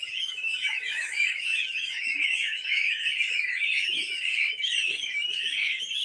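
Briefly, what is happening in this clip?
Dense, steady high peeping of a large flock of ducklings.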